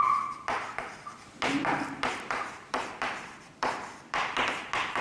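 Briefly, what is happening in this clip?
Writing on a board.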